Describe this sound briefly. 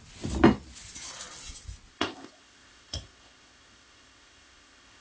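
Steel lawn mower blade being hung on a thick nail in the side of a wooden bench.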